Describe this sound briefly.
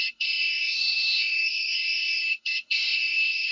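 A small buzzer on an Arduino breadboard alarm clock sounds a loud, high-pitched alarm tone, broken again and again by clusters of rapid stutters.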